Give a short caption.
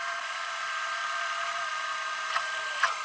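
Creality Ender 3D printer running a print: its stepper motors whine at several pitches that shift as the print head moves, over a steady hiss.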